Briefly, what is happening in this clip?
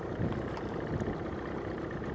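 Small boat's motor idling steadily while the boat runs slowly along a crabbing trotline.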